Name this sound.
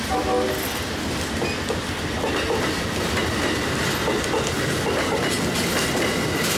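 passenger train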